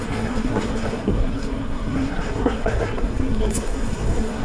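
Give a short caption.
Marker writing on a whiteboard: short scratchy strokes and taps of the nib as letters are written.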